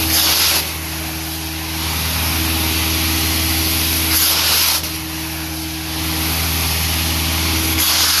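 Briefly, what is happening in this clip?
Carpet extractor running steadily, a motor hum under a constant hiss of suction and spray, as the wand is worked across the carpet in strokes.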